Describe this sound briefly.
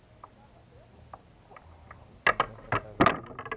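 A landed fish and its lure knocking against a plastic kayak as the fish is brought aboard and handled.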